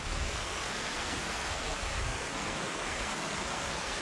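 Steady wind noise on the microphone: an even hiss with a low, buffeting rumble underneath that sets in at the start.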